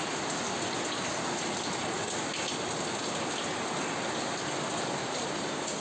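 Heavy rain falling steadily: a constant, even rushing hiss.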